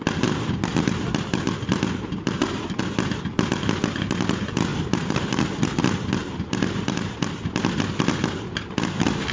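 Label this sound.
fireworks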